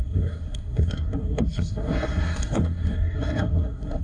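Scattered, irregular small metallic clicks and taps as a socket extension is turned and handled by hand on a bolt in a car door's mirror mount, one tap about three quarters of the way through louder than the rest, over a steady low rumble.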